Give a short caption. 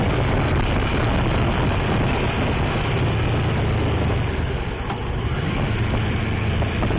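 Motorcycle engine running hard at track speed, its pitch rising and falling through the gears, under loud wind rush over the mount.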